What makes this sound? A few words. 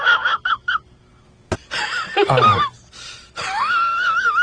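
man's voice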